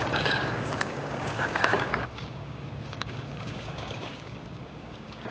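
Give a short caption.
Water splashing and sloshing close to the microphone, with short knocks.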